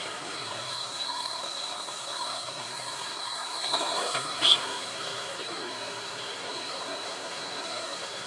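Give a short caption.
Toyota Land Cruiser 80 series' turbocharged 1HZ diesel engine running at low revs, rising and falling a little as the truck crawls through a deep rut.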